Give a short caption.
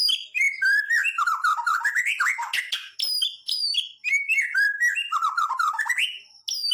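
Male white-rumped shama singing loudly: bursts of fast repeated whistled notes and a buzzy rattling trill, broken by two short pauses.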